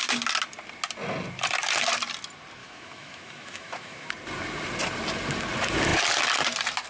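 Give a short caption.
Plastic toy army vehicle cracking and crunching under a car tyre as it is crushed, in about six separate bursts of snapping and breaking with quieter gaps between.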